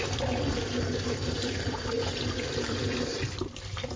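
Kitchen tap running and splashing into a plastic basin of okra pods being washed; the flow turns quieter about three and a half seconds in.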